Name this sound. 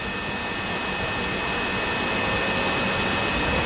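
electric train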